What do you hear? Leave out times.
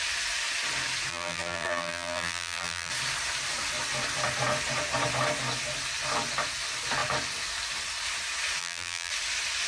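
Bacon and mini sausages sizzling in a pan with a steady hiss, broken by scattered scrapes and clinks of a utensil as they are turned over.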